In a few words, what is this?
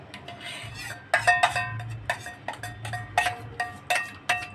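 spoon and bowl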